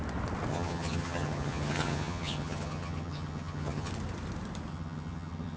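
A bird's wings flap sharply as it takes off about two seconds in, with a few short, high bird calls, over a steady low outdoor rumble.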